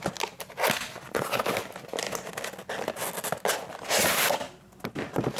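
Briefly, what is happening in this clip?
Cardboard packaging handled close to the microphone: the box is rubbed, scraped, shifted and knocked against the table, a run of irregular rustles and clicks.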